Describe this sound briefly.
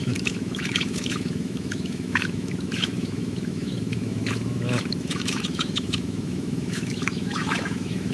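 Small irregular splashes, drips and squelches as hands work a woven bamboo basket in shallow muddy water, over a steady low hum.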